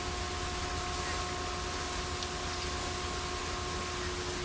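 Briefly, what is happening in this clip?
Steady machinery drone with a few constant whining tones, from equipment running while the catch is offloaded.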